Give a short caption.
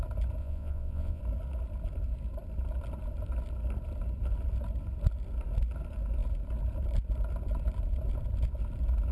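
Steady rumble of a mountain bike's knobby 29-inch tyre rolling over a gravel dirt road, picked up through a camera mounted low on the front fork, with scattered knocks and rattles from stones hitting the bike and mount.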